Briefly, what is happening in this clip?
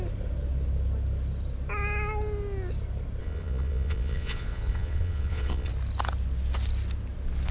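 Stray cat giving three drawn-out yowls, each falling in pitch.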